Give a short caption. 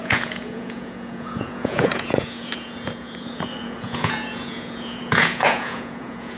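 Scattered knocks and clatter of kitchen handling at a wooden cutting board as a red onion is peeled and set down.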